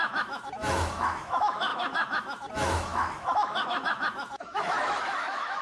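People laughing and exclaiming. The same short stretch is heard three times in a row, each time opening with a sharp thump. About four and a half seconds in it gives way to a denser, duller stretch of laughter and voices.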